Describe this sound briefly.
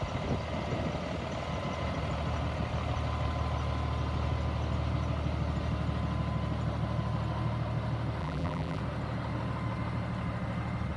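Diesel engine of a Peterbilt semi-truck tractor idling steadily.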